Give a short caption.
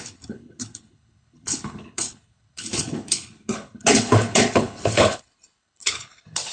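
Wire-mesh rotisserie chips basket of an air fryer oven clanking and rattling against the oven's metal fittings as it is worked free and lifted out.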